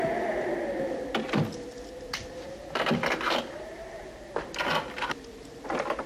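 Front door being locked from inside: a series of separate clicks, knocks and rattles from its locks and latch. Behind them a faint, slowly wavering howl of wind from outside.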